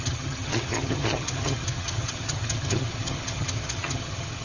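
Steady low hum of a kitchen exhaust fan, with scattered light clicks and crackles from noodles being stirred in a pan with a wooden spatula.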